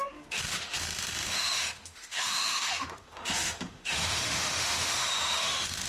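Cordless impact wrench hammering on a truck frame bolt in three bursts, the last and longest about two and a half seconds, its motor whine rising as each burst starts and falling as it lets off.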